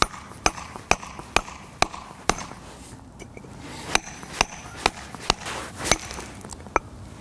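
Club hammer striking a stone mason's chisel held upright on a stone: sharp, separate blows about two a second, with a short pause a little before halfway. The chisel is cutting the stone along a scribed line.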